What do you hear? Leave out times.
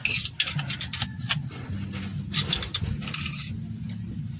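Irregular metallic clicks and knocks of hand tools and parts on the exposed timing gears of an Isuzu 4BE1 diesel engine as a gear is dismantled, over a steady low hum.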